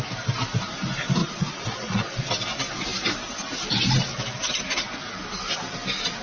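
A small screwdriver turning a small metal screw out of a plastic toy-train part: faint scraping and light clicks of metal on plastic, with one louder clack about three and a half seconds in as the screw and parts are handled.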